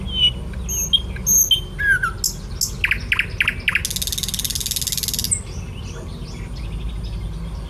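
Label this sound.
bird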